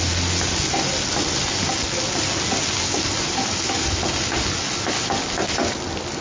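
Chopped onions and curry leaves sizzling in hot oil in a non-stick frying pan while being stirred with a wooden spatula; a few light scrapes of the spatula come about two-thirds of the way through, and the sizzle falls quieter near the end.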